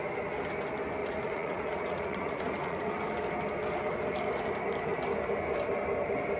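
Lionel O gauge train rolling past on three-rail tubular track: a steady whirring rumble of metal wheels on the rails and the locomotive's motor, with scattered light clicks.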